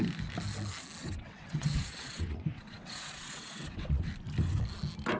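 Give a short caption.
Baitcasting reel being cranked hard against a hooked salmon, its gears and clicker ratcheting in irregular bursts.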